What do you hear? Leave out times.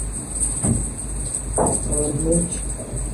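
A few sharp knocks and clinks from handling a kitchen cabinet and spice containers.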